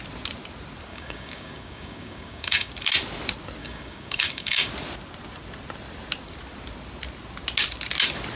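Sharp snips and clicks of a hand cutting tool working on an electrical cable, in three short clusters. A duller knock comes near the end.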